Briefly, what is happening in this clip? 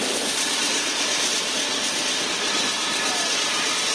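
Loaded coal hopper cars of a freight train rolling past at speed: a steady rumble of wheels on rail with scattered clicks and clanks.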